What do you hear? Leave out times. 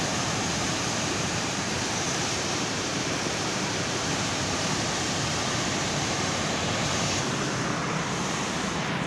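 Steady rushing roar of a swollen river in flood, its turbulent water churning in rapids.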